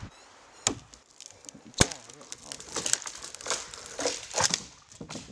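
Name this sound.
axe and saw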